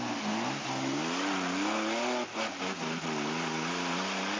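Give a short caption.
Single-seat Isuzu Trooper trials vehicle's engine revving hard, revs rising and falling over and over as its tyres spin in mud on a climb.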